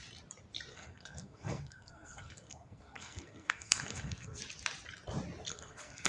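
Irregular rustling and crinkling of clothing and packaging being handled, with a couple of sharper clicks about three and a half seconds in and near the end.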